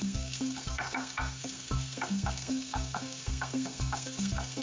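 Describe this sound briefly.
Dried small anchovies and minced garlic sizzling in oil in a frying pan over low heat. A wooden spatula clicks and scrapes against the pan as they are stirred.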